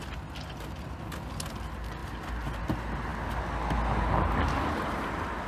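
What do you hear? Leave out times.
Long-handled wash brush scrubbing the wet side panels of a car, with scattered knocks.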